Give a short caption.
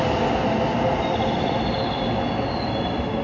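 JR Kyushu 800 series Shinkansen moving along the platform: a steady rumble of wheels and running gear with a faint whine gliding in pitch.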